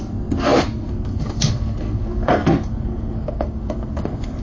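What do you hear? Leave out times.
A cardboard trading-card box being slit with a knife and opened by hand on a padded table: a few short scrapes and knocks.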